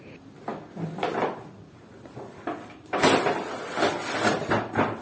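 A cardboard doll box being handled and pulled apart: short scrapes and rustles of cardboard, becoming louder and nearly continuous from about three seconds in as the long cardboard insert is drawn out.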